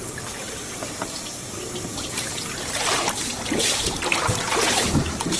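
Water pouring and splashing into a large tub of water as a giant octopus is rinsed, with water streaming out of its hanging head; the splashing grows louder about halfway through.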